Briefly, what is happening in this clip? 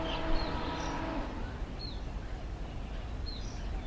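Several small birds chirping and calling in short, high notes.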